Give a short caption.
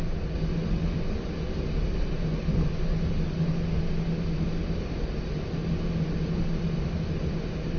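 Steady flight-deck noise of a Boeing 737-800 taxiing, its CFM56 engines at idle: a continuous low rumble under an even rush, with a steady low hum that dips briefly now and then.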